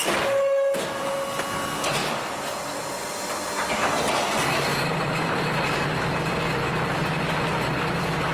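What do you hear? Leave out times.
QT10-15 hydraulic concrete block making machine working through a moulding cycle, with irregular clanks and hiss from its moving mould and press.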